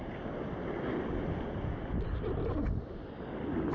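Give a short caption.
Breaking surf and foaming whitewater rushing around a waist-deep wader, heard up close on an action camera's microphone at water level, with wind on the microphone.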